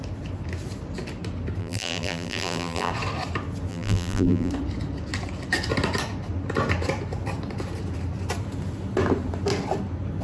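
Tarot cards handled on a table: scattered short taps and rustles of the deck, with the sharpest tap about four seconds in.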